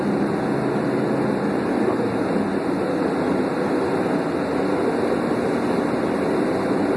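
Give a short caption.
The Doosan CNG engine of a 2001 New Flyer C40LF transit bus running as the bus drives, heard from the rear of the passenger cabin as a steady hum of several tones that drift slightly in pitch over a bed of cabin noise.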